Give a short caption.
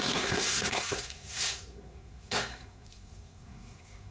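Chia seeds being shaken out over a salad, heard as four bursts of dry rustling with short quiet gaps between them.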